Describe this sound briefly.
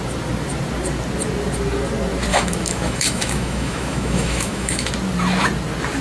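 Dry finish hair shears snipping through hair: a handful of separate sharp snips.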